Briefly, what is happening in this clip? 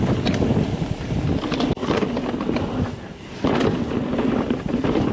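Mountain bike riding fast down a dirt trail, with wind on the microphone, tyre noise and the chain rattling against the frame.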